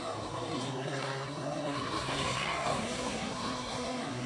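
Radio-controlled model aircraft flying overhead, its engine running steadily, with the pitch sweeping in the middle as it passes.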